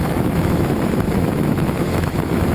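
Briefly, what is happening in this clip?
Homemade quadcopter's electric motors and propellers running steadily in flight, close to an onboard GoPro, with wind noise on the microphone. The craft is running on a nearly exhausted LiPo battery.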